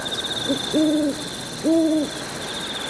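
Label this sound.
owl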